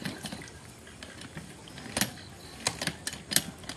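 Irregular wet clicks and splats of cow dung being stirred with water by hand and packed over an irrigation pump's pipe joint to seal it against air leaks.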